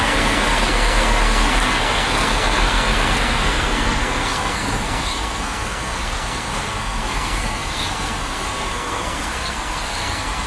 Druskininkai, Lithuania, cable way
Cable way cabins arrining from snow arena to Druskininkai